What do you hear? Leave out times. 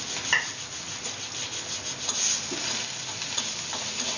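Oil sizzling in a kadai on a gas stove, a steady frying hiss with a fast even ripple and a few light clicks of utensils.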